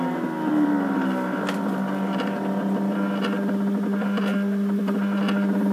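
Stepper motors of a CNC machine driving its axes at low speed (1 mm/s) while it draws with a pen: a steady whining hum, with faint ticks about once a second.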